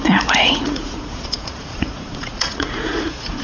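Small plastic clicks and taps as batteries are seated in a motorized toy mouse and its plastic back cover is fitted on by hand. There are a few separate clicks, the sharpest about two and a half seconds in.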